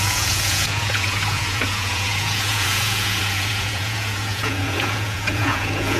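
Blended garlic and candlenut paste sizzling steadily as it hits hot oil in a frying pan and is stirred, with a few light taps and scrapes of a metal spatula.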